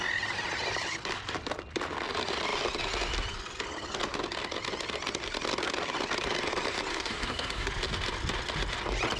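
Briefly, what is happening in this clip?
Tumble Bee RC stunt car's electric drive motors whining and its knobby rubber tyres scrubbing and squealing on rough concrete as it drives, spins and flips.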